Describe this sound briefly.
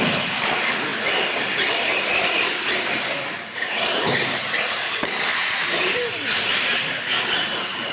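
Radio-controlled monster truck driving and jumping ramps on a concrete floor, with repeated sharp knocks from landings and wheel impacts. Indistinct voices of onlookers run underneath.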